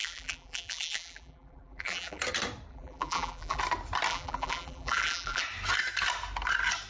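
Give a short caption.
3D-printed plastic carrot knife fidget toys being flicked open and shut: rapid plastic clicking and clacking in runs, separated by short pauses.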